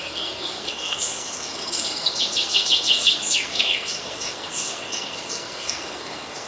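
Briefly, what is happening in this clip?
Forest songbirds singing and calling: many short chirps and whistles all through.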